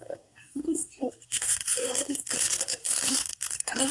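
Low voices, then close rustling and crackling from about one and a half seconds in, with voices mixed in.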